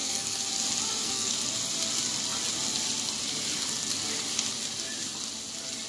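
Sliced beef steak and bean sprouts sizzling on a hot cast-iron steak plate, a steady hiss that fades near the end.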